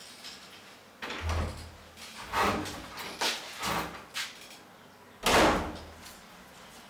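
A door being opened and shut: several knocks and thumps, then a loud slam about five and a half seconds in.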